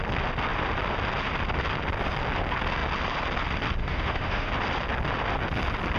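Steady wind buffeting the microphone aboard a ferry under way, with the rushing of water and the boat's engine running beneath it.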